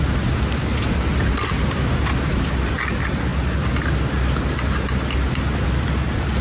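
Small clicks and clinks of a camping lantern being handled and hung on a tent pole: a couple of sharper clicks, then a quick run of light ticks, over a steady low rumble.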